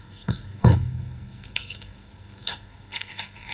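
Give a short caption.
Scattered small clicks, taps and short scrapes of hand tools and parts being handled on a smartphone during repair.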